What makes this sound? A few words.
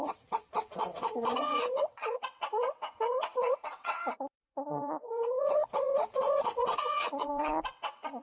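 chicken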